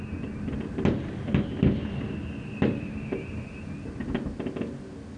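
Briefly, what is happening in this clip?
Fireworks shells bursting.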